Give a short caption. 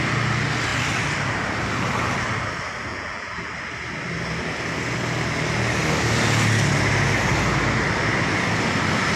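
Steady road traffic, mostly motorcycles with some cars and a minibus, passing one after another: a continuous low engine hum with each vehicle swelling and fading as it goes by. A brief lull comes late on before the traffic builds again.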